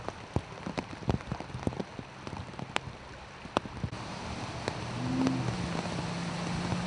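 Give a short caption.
Steady rain, with large drops striking close by as scattered sharp ticks.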